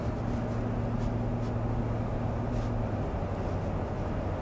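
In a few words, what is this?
pickup truck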